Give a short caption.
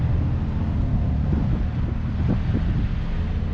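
Jeep Rubicon driving on a paved road: steady engine and tyre rumble, with a few brief knocks from the ride over the road.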